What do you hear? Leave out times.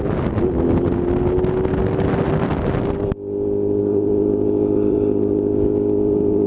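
Honda CB1000 inline-four engine running under way, a steady engine note that rises and falls in pitch a few times as the throttle changes.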